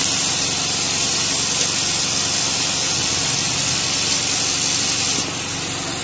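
A steady mechanical hum with a hiss, running evenly without a break; the hiss turns a little duller near the end.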